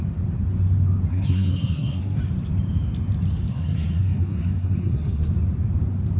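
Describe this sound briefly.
Songbirds singing.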